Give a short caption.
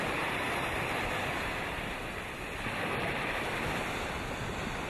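Surf breaking and washing up a sandy beach.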